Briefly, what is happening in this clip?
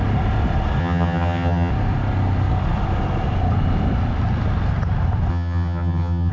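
Motorcycle engine running continuously under way, its revs rising and falling a little.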